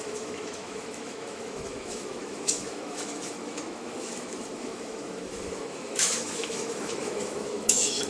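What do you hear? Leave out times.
Steady bubbling and hiss of pots cooking on the stove.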